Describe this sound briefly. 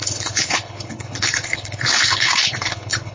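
Plastic and foil wrapping of a trading-card pack crinkling and tearing in the hands, in an irregular run of crackles.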